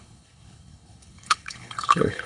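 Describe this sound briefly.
Engine oil dripping and trickling from the oil filter mount into a drain pan as the oil filter is spun off by hand.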